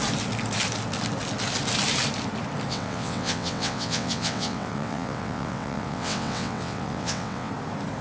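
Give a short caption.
Thin clear plastic wrapping crinkling in repeated bursts as it is handled and opened.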